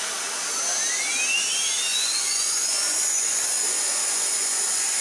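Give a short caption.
CNC router spindle spinning up on an automatic-tool-change machine.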